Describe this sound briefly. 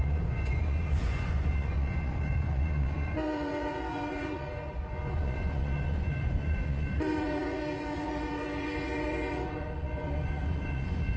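Diesel freight locomotives passing close by, their engines running with a steady low rumble, while an air horn sounding a chord gives long, long, short, long blasts. This is the standard signal for a grade crossing.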